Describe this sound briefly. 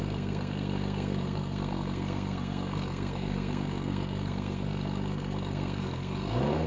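Cold start of a Toyota Supra's 2JZ-GTE inline-six with GSC S2 cams and a Tomei titanium exhaust.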